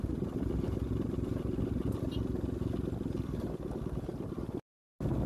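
Motorcycle engine running while riding, the rider's Bajaj Pulsar NS200 heard from its on-board camera, a steady dense rumble. It drops out completely for a split second about four and a half seconds in.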